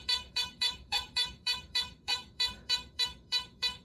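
Teknetics Omega 8500 metal detector sounding a steady run of short beeps, about four a second, each fading quickly, as it picks up a small eagle button passed in front of its coil during an air test for detection depth.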